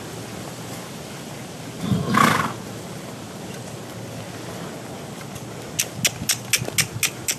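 A horse gives a short snort about one and a half seconds in. Near the end comes a quick, even run of about a dozen sharp clicks, about four a second.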